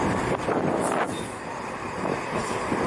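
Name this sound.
jet aircraft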